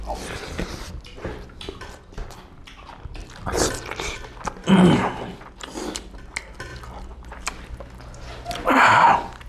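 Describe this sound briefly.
Two people eating rice and spicy duck curry by hand: close chewing and mouth noises, broken by a few short, louder sounds now and then.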